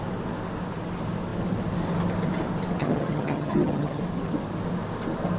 Vyžuonos, Lithuania, inside the rain pipe
Abandoned distillery. Microphones in the rain pipe.
Utenos rajono savivaldybė, Utenos apskritis, Lietuva, November 2020